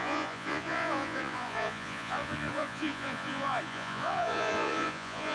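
Car horns honking in long held blasts, several sounding together, with people's voices calling out in between around the middle.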